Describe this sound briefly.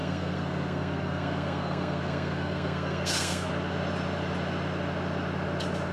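Diesel multiple unit's engine idling with a steady hum.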